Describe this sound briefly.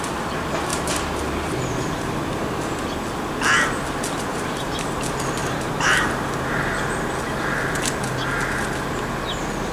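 Rooks cawing at their nests.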